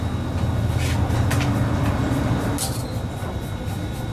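Kitchen knife cutting a lime on a wooden chopping board: a few sharp knocks of the blade against the board, the loudest nearly three seconds in, over a steady low hum.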